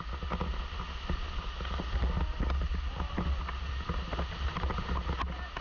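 Water splashing and sloshing right at a camera held at the surface by a swimmer in a waterfall's plunge pool, with a deep rumble of water buffeting the microphone. The waterfall rushes steadily behind.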